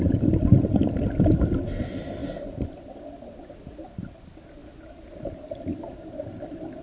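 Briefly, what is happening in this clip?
Scuba diver breathing through a regulator underwater.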